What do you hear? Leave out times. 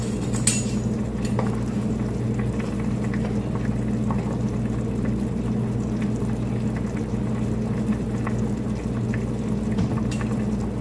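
Scattered clinks and clatter of kitchen utensils, a metal measuring spoon knocking against a spice jar and mixing bowl.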